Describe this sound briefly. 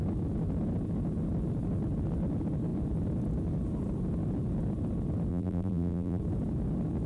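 Loud, steady rumble of a Ryanair Boeing 737-800's jet engines heard from inside the cabin as the airliner rolls along the runway on departure.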